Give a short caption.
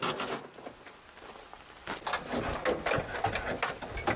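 Loose metal parts of a van's front end clanking and rattling as they are unbolted and pulled off.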